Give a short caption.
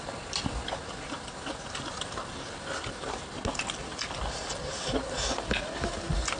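People eating with their hands: chewing and wet mouth sounds, with many short, sharp clicks scattered throughout.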